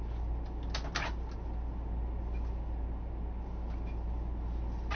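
A steady low hum with a few sharp knocks: two close together about a second in and one more near the end, like cupboard or door knocks.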